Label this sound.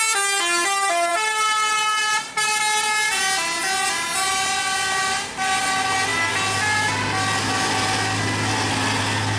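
bus horn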